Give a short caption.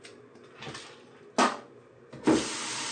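Water running in several spells.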